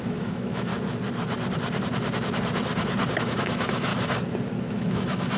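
Paper towel patting and rubbing on the aluminium slide of a Sig Sauer 1911-22 to dry freshly applied aluminium black touch-up: a run of soft, quick rustles starting about half a second in, with a couple of light clicks, over a steady low hum.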